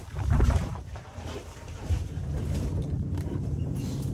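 A low rumble of wind buffeting the microphone about half a second in, then from about two seconds an engine idling steadily with a low hum.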